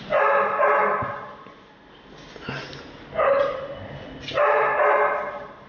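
A dog barking about five times: two barks near the start, then three more from the middle on.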